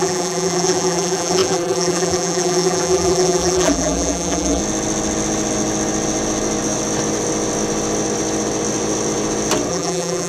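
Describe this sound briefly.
1967 Accura Videocom 1000 slide projector running with its lamp on, its motor and cooling fan giving a steady hum with a high hiss.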